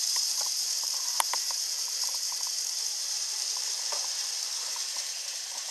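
Bachmann model trolley running on its track: a steady high hiss from its small electric motor and wheels on the rails, with scattered light clicks and one sharper click a little under one and a half seconds in.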